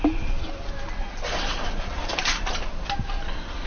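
Juice poured from a bottle into an aluminium-foil wrap, with the foil crinkling and rustling in a noisy stretch near the middle, over a steady low rumble.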